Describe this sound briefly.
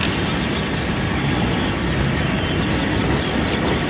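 Cessna Citation 525A business jet's twin turbofans running at low power as it rolls along the runway after landing, heard from a distance as a faint steady whine under the outdoor noise.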